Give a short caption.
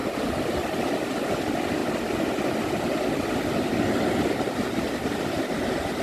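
Ocean surf breaking on a sandy beach.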